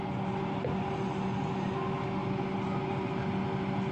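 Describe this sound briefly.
Steady mechanical hum of a kitchen fan running over the stove. A few light clinks of a metal ladle against the pot as the chili is stirred.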